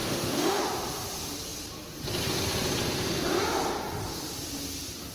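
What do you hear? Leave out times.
A steady, loud hiss that drops away briefly a few times.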